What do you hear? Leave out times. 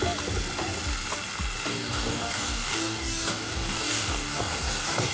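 Wooden spatula stirring and scraping thick tomato purée as it fries and sizzles in an aluminium pot.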